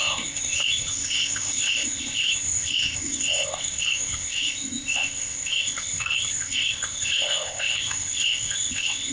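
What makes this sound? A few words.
cricket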